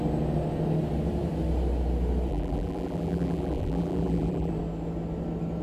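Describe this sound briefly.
Jelcz M121MB city bus driving, heard from inside the passenger cabin.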